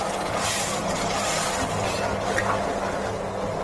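Water sizzling in a hot steel pot of beef keema masala just after being poured in, a steady hiss over a low hum, with a brighter burst of hiss a little under a second in.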